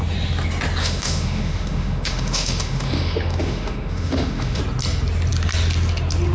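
Close-miked chewing of a mouthful of rice and crisp papad, with irregular sharp crunches and wet mouth clicks. A steady low hum runs underneath.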